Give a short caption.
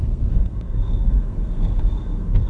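Steady low rumble of a car driving over rough, patched pavement, heard from inside the cabin: tyre and road noise with small uneven bumps in loudness.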